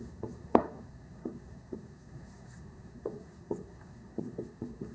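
Dry-erase marker writing on a whiteboard: a string of short, irregular strokes and taps of the marker tip, the sharpest a little over half a second in.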